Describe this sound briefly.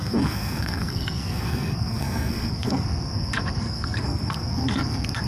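Crickets trilling steadily in one continuous high tone.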